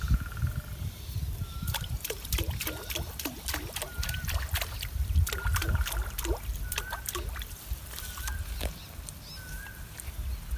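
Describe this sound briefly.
Small animals calling.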